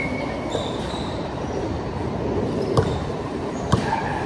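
A basketball bouncing on the court floor: one thump at the start and two more near the end. A short, high, steady squeak comes at the start, with players moving about the court.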